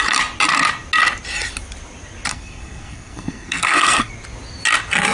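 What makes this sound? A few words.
trowel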